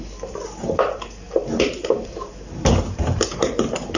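A spoon stirring a thick mixture in a stainless-steel pot, knocking and scraping against the sides in quick, irregular clicks, with a heavier clatter about three seconds in.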